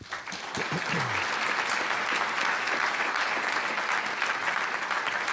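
Audience applauding, building up over the first second, holding steady, then tapering off near the end.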